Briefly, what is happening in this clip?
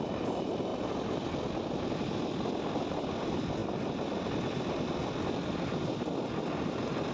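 Loud, steady rush of wind buffeting the microphone while travelling along a highway at speed, with vehicle noise underneath.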